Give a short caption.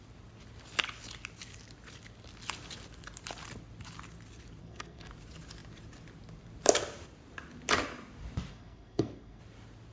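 Green slime being pulled out of a plastic egg container and stretched by hand, giving short sticky crackling and tearing sounds.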